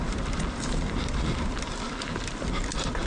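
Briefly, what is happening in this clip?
Mountain bike ride noise on a dirt trail: tyres rolling and rumbling over the dirt, with wind on the microphone.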